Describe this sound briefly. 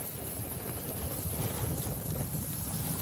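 Wind buffeting the microphone at riding speed, with the hiss of a snowboard sliding and scraping over groomed snow.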